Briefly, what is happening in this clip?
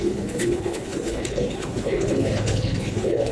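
Several Imam Deen pigeons cooing together in overlapping, wavering calls, with occasional sharp clicks and taps in between.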